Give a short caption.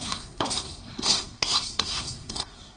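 Wooden spatula stirring and scraping whole spices and poppy seeds as they dry-roast in a kadai, in short repeated strokes with light knocks against the pan.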